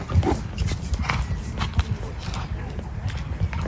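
A horse close by, with irregular hoof knocks and thuds about a second apart over a low, steady rumble.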